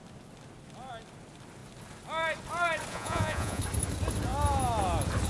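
A sled dog team running up a snow trail. The patter of paws and the sled's rumble grow steadily louder from about halfway in. Over it come several short, high-pitched calls, and one longer falling call near the end.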